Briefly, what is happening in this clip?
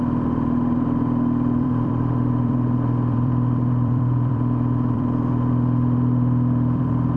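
Vehicle engine running steadily at a nearly constant pitch.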